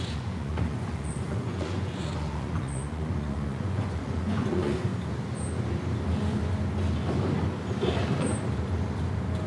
Gillette Building, Reading, Reading, Reading, UK - Loading rubble and bits of old building into a lorry
This recording was made sitting a small distance from the closed-off site wherein the old pink Gillette factory building is currently being demolished. You can hear the busy traffic on the Basingstoke Road, the dry leaves scuttling over the tarmac, and the huge lorry and machinery within the building site moving around. The big bangs are the sounds of large pieces of the building going into the truck to be taken for recycling or landfill. The lorry reverses towards the end of the recording. The levels are very low because the sounds of destruction were super loud. Every time bits of wall were dropped into the skip, the ground shook.
10 June 2015